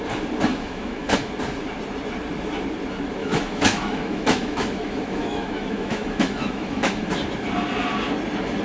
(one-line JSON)
{"title": "tambour train, Arkhangelsk Region, Russia - tambour train", "date": "2013-05-16 14:00:00", "description": "tambour train\nRecorded on Zoom H4n.\nВ тамбуре поезда.", "latitude": "64.43", "longitude": "40.17", "altitude": "13", "timezone": "Europe/Moscow"}